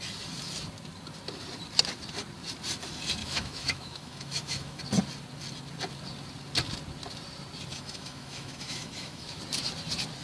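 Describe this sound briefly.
Irregular rubbing and scraping of a hand and fingers against the dusty steel suspension arm of a VAZ-2101/2107.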